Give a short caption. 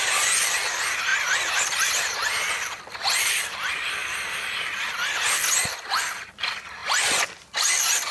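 Traxxas Rustler electric RC truck driving and spinning on a dirt and grass yard: its motor whining and tyres scrabbling in short bursts.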